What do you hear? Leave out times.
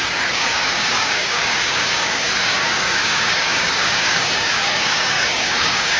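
Face-mask making machine running: a steady, even hiss with no clear rhythm or pitch.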